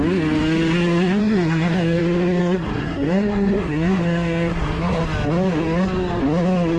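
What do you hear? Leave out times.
2018 Yamaha YZ125's 125 cc single-cylinder two-stroke engine being ridden hard, its pitch rising and dropping back again and again as the throttle and gears change. The main jetting is set a little on the rich side, which the rider puts down to the hot weather.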